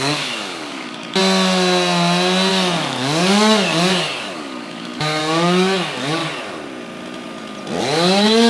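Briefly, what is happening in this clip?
Chainsaw making a row of equal-depth plunge cuts into a fir log. The engine pitch drops each time the bar sinks into the wood under load and rises again as it comes free, over and over, with a few abrupt breaks.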